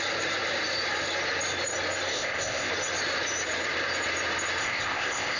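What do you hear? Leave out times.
Caterpillar D6 crawler dozer working a road: its diesel engine runs steadily under load, with short high squeaks from the steel tracks scattered through.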